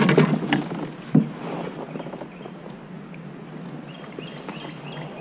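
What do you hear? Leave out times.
Landing net with a bass in it lifted out of the water into a kayak.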